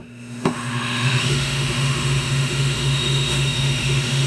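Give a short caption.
A WEN 3420T benchtop mini wood lathe starts up and runs with a steady motor hum.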